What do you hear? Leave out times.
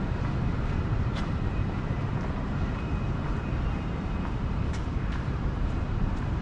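Steady low rumble of city street noise, traffic-like, with a few faint brief clicks scattered through it.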